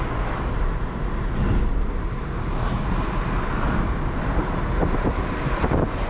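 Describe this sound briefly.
A moving car's road and engine noise heard from inside the cabin.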